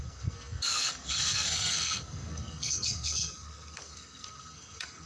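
Benz Werkz BZ-8004 cordless drill driving a Phillips screwdriver bit through a flexible extension shaft, spinning in two short runs about a second in. The second run's whine falls in pitch. A few brief clicks follow about three seconds in.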